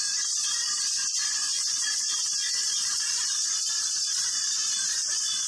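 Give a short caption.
Hundreds of small glass Japanese wind chimes (furin) ringing together in a dense, continuous high shimmer.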